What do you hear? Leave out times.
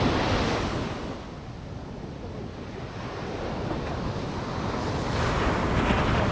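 Ocean surf breaking and washing up a sandy beach.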